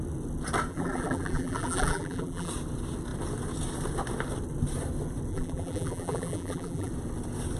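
Ribbon rustling and crinkling in short bursts as it is pulled off a spool and looped onto a bow maker, over a steady low hum.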